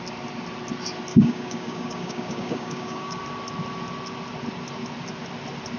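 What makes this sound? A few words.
pocket watch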